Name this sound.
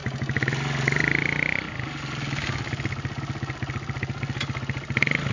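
motorcycle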